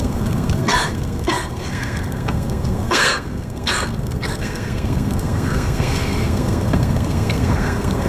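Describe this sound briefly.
Campfire crackling in a cave, with a few sharp pops over a steady low rumble.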